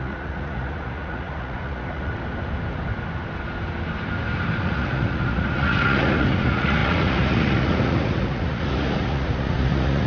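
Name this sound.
jet airliner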